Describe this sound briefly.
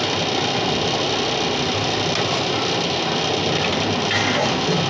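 A few short clicks and taps of a hand working among the cables and parts inside an open desktop PC case.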